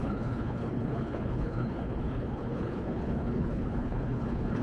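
Steady running noise of a Shinkansen bullet train, an even rumble with a low hum. Two faint short beeps sound in the first two seconds.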